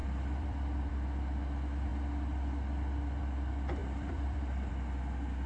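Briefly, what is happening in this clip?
Kobelco SK210LC-9 hydraulic excavator's diesel engine running steadily while the boom, arm and grapple are worked.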